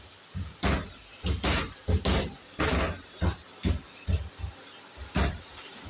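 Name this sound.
knocking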